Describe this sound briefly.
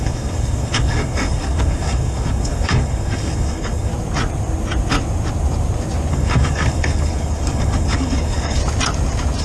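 Scattered clicks and knocks of hands and tools handling a car's intercooler and its mountings.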